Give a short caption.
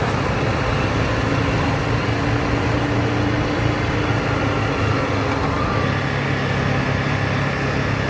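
Honda CRF Rally's single-cylinder engine running steadily at cruising pace, mixed with a steady rush of wind and road noise.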